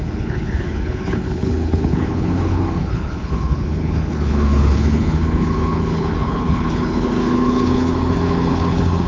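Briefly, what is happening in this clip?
Diesel engine of a loaded tractor-trailer dump truck pulling slowly, its pitch rising and falling.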